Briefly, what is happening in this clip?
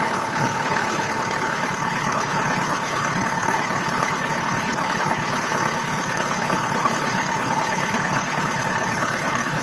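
Diesel engine of a 1992 Vögele Super 1502 asphalt paver running steadily at idle.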